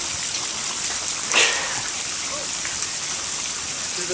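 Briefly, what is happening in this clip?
Steady rushing hiss like splashing water.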